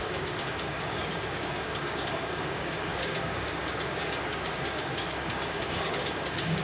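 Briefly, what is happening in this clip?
Pen writing on notebook paper: faint scratching strokes over a steady background hiss.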